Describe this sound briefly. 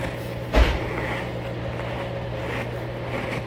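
A handheld pet hair remover scraped across carpet in repeated strokes, a soft rasping swish with each pass, over a steady low hum.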